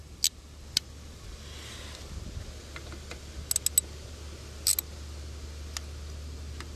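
Sharp metallic clicks of a small hand ratchet and socket on a spool-cap bolt of a backhoe control valve body: scattered single clicks, with a quick run of three about three and a half seconds in and a double click about a second later. A low steady hum sits underneath.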